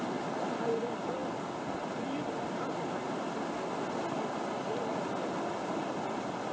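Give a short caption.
Whitewater rushing steadily over a river ledge and standing wave, heard close from a kayak sitting in the water beside it.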